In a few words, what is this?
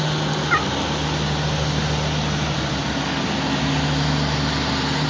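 hum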